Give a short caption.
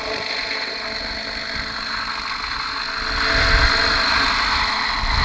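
60-class radio-controlled helicopter running.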